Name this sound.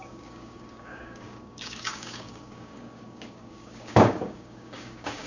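pouring water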